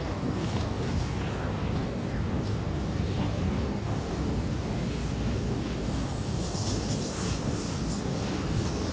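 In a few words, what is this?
birds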